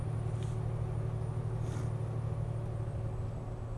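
Steady engine and road noise of a vehicle cruising at highway speed, heard from inside the cabin: an even low hum with no change in pitch or level.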